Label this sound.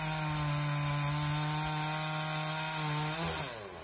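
pole saw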